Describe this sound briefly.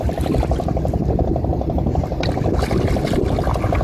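River water splashing and sloshing as a man lowers himself off a wooden boat into the water and wades against the hull before ducking under, with short splashes scattered throughout.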